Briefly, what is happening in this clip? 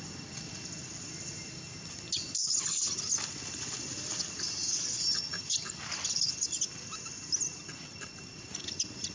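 Outdoor background of a steady low rumble with a faint steady high whine over it, broken by two sharp clicks.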